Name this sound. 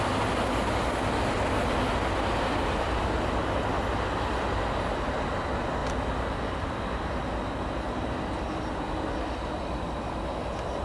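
freight train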